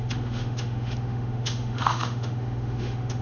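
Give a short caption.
Crisp crunching and chewing of a raw yellow bell pepper being eaten whole, scattered small crunches with a few louder bites, over a steady low hum.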